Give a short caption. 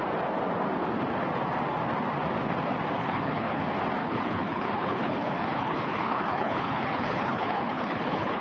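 RS-25 liquid-hydrogen/liquid-oxygen rocket engine firing steadily during a static hot-fire test: a continuous, unbroken rushing noise of exhaust that holds one level throughout.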